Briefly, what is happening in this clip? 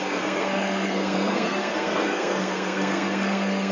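Royal upright vacuum cleaner running while it is pushed over carpet: a steady motor hum over an even rushing noise.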